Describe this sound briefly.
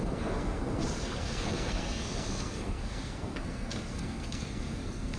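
Wind rushing over the microphone of a bike-mounted action camera while riding through city traffic, with a steady rumble of street traffic underneath.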